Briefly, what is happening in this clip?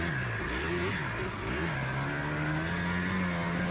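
1994 Yamaha Blaster 200's two-stroke engine running under riding load, its pitch rising and falling as the throttle is worked.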